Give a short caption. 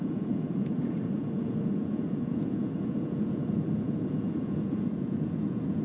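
Steady low roar of a jet airliner's cabin on its descent to land: engines and airflow heard from a window seat over the wing.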